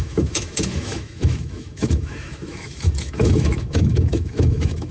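Irregular wooden knocks and thumps at a plywood wall, several in quick succession about three to five seconds in, as the wall cavity is prodded to find what the saw blade is catching on.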